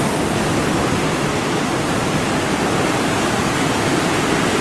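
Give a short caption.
Ocean surf breaking on a rocky shore.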